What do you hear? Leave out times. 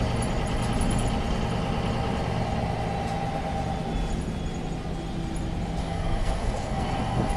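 MAN NG 263 articulated city bus running under way, its six-cylinder diesel engine droning with a thin whine that rises in pitch as it pulls.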